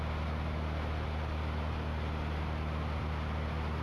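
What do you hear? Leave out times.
Aircraft in flight: a steady engine drone, a low hum under an even rushing noise, with no change in pitch or level.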